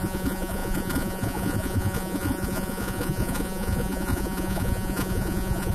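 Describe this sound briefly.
Milling cutter on a CNC boring machine rough-milling a titanium bar under flood coolant: a steady machining drone with a constant high-pitched whine and coolant splashing.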